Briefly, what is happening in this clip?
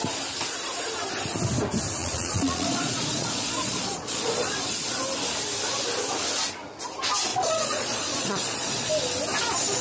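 Air spray gun hissing as it sprays paint onto a motorcycle fairing.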